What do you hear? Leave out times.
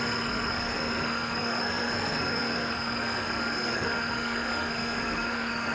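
Electric motor and propeller of an AXN foam RC plane whining steadily, heard through the plane's own onboard camera.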